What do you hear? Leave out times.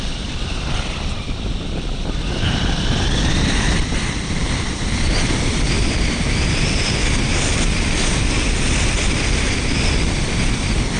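Airflow rushing over the microphone of a camera mounted on a Turnigy Rogue RC glider in flight.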